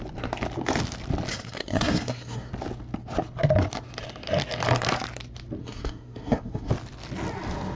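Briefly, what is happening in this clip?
Foil trading-card pack wrappers crinkling and crackling in irregular bursts as the packs are handled and set down on the table.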